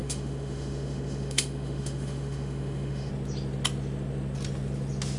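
A knife cutting and scraping at the trunk base and roots of a Wrightia religiosa (anting putri) bonsai stock makes a handful of sharp, irregular clicks. A steady low hum runs underneath and is the loudest sound.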